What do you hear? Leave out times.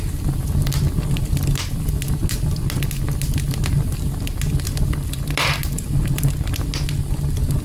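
Wood fire crackling.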